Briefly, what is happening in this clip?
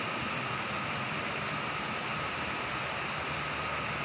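Heavy rain falling, a steady hiss, with a faint steady high tone running through it.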